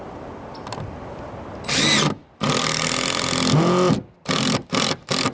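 Cordless impact driver driving a screw through a wooden board into a metal roof. It starts with a short burst about one and a half seconds in, runs loud for about a second and a half, then gives about five quick trigger bursts as the screw is seated.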